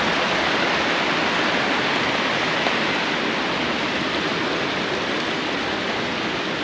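Fast-flowing floodwater rushing steadily.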